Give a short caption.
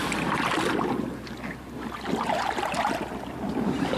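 Boots wading through a shallow, gravelly creek: irregular splashing and sloshing of water with the steps, coming in several uneven bursts.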